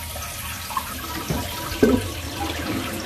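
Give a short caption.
Toilet flushing: water rushing steadily from a large 5-gallon tank.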